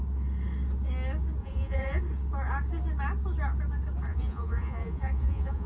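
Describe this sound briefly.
Steady low rumble inside the cabin of a Boeing 737 MAX 8 during pushback and engine start, with passengers talking indistinctly in the background.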